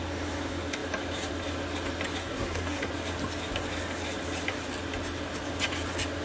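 Light metallic clicks and taps as a hex driver snugs the small fan shroud bolts on a metal RC helicopter frame, over a steady low hum.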